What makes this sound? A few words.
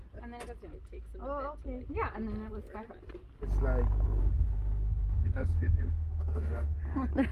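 massage chair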